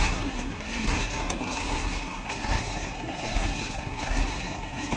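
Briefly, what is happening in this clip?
Heavy truck engines running steadily with a low rumble.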